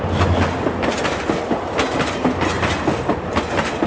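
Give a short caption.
Rail King toy steam train running on plastic track: a fast, rhythmic clicking and chuffing.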